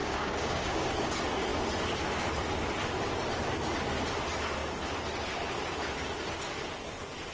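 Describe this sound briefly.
Big Thunder Mountain Railroad mine-train roller coaster heard from aboard.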